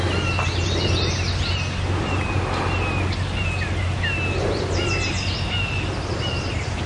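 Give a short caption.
Footsteps on a soft, muddy trail at an even walking pace.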